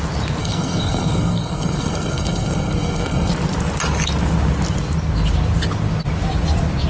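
Soup simmering quietly in a steel saucepan over a steady low hum, with one sharp metal clink of a ladle against the pot about three and a half seconds in.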